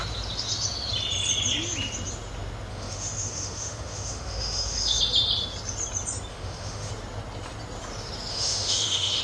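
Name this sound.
bird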